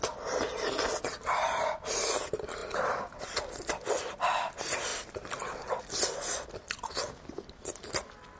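Close-miked, irregular chewing, lip-smacking and sucking sounds of a person eating sheep head meat, with clicks of the mouth throughout; the sounds thin out near the end.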